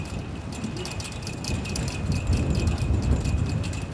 Lisbon, Belém district, at the shore of Tejo - four cables cycle
four cables dancing in the wind and hitting flag poles they are attached to. very strong wind.
Lisbon, Portugal, 27 September